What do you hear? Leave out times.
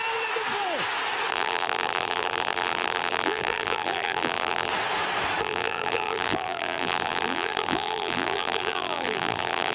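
Football stadium crowd noise: a steady roar with shouts and voices rising and falling over it, and a few sharp claps or knocks.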